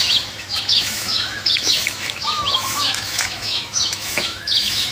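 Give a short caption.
Small birds chirping over and over in the background, in quick short calls, with a few faint clicks scattered through.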